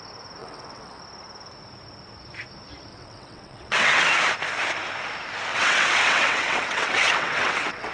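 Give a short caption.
A steady high insect trill runs throughout.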